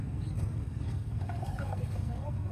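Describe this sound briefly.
Busy street-market ambience: people talking in the background over a steady low rumble, with a few light clicks.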